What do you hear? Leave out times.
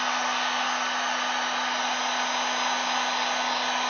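Electric heat gun switched on.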